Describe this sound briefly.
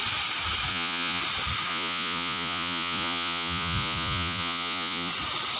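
A steady high hiss.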